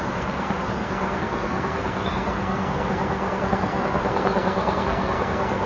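Steady outdoor background noise, a low hum and hiss, with a few faint high chirps, including a quick run of chirps a little past the middle.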